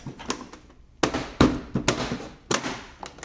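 Plastic control panel of an HP Officejet 6500 printer being pressed and snapped into place on the printer body: a series of sharp plastic clicks and knocks, the loudest between about a half and two and a half seconds in.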